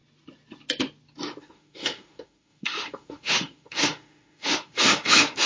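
Scraping, rubbing and light knocks of pine boards being handled and pushed into position, sparse at first and coming closer together toward the end. A faint steady low hum runs underneath.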